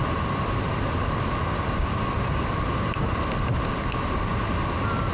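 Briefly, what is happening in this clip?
Outdoor ambience: a low, uneven wind rumble on the microphone over a steady faint whine, with scattered light clicks.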